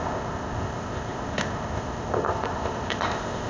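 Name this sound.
cordless drill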